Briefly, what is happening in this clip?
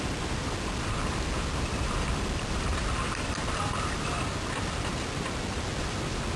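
Spinning fishing reel ticking as line is wound in on a hooked shark, with a few sharp clicks.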